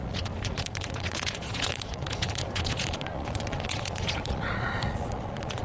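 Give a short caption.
Plastic wrapper of a Big Katsu snack crinkling and crackling close to the microphone as it is opened and the breaded cutlet pulled out.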